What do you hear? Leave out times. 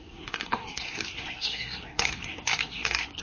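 Hands handling candy packaging, a plastic capsule and a cardboard box: irregular sharp clicks and rustles.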